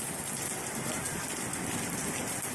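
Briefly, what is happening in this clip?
Heavy rain falling steadily: a continuous hiss of rain with scattered sharp drop hits close by.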